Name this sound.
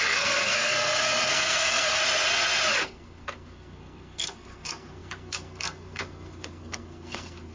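power drill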